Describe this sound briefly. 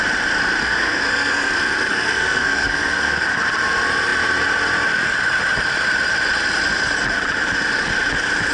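Racing go-kart running laps: a loud, steady high-pitched whine, with a fainter drive note rising and falling beneath it.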